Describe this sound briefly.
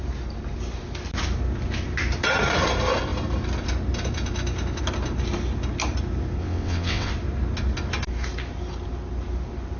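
Plastic vacuum-seal bags of frozen fish fillets crinkling and tearing as they are handled and opened by hand, with a few sharp clicks and knocks.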